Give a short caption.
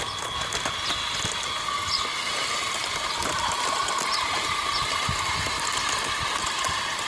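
Radio-controlled tracked loader model driving over sand: a whine from its drive motors and gears that rises and falls in pitch as it moves.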